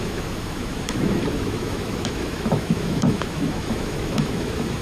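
A dust-removal sticker pressed and lifted repeatedly on a phone's glass screen, making faint light ticks about once a second over a soft rustle.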